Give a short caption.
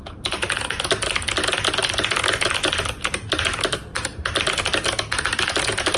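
Fast, continuous typing on a mechanical keyboard with Kailh BOX Jade clicky switches and MT3 PBT keycaps in an all-aluminium ID80 case: a dense stream of sharp key clicks.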